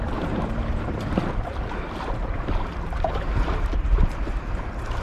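Wind buffeting the microphone over small waves lapping and gurgling against a kayak's hull, with scattered faint ticks and splashes.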